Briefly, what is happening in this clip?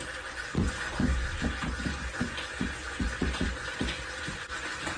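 Whole chicken frying in hot oil in a pan: a steady sizzle with many small crackles and pops as the oil spatters.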